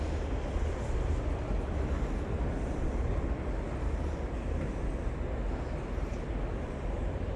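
Steady low rumble and hum of a large exhibition hall's room noise, with faint, indistinct crowd chatter mixed in.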